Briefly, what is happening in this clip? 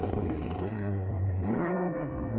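Two-stroke dirt bike engine running steadily under throttle.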